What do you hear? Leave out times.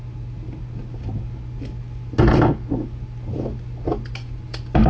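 Hands working a snowshoe binding: scattered clicks and rustles of the metal crampon, straps and buckles, with a few louder knocks against the wooden bench.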